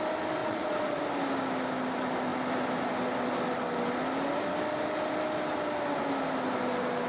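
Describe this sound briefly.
2003 GMC Envoy XL's Vortec engine idling steadily just after starting, with a whine that slowly rises and falls in pitch a few times.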